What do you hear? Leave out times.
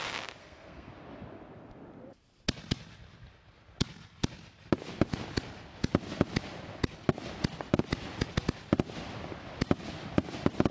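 Aerial fireworks bursting in rapid succession.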